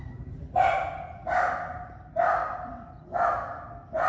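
A dog barking four times, about a second apart, each bark loud and echoing briefly.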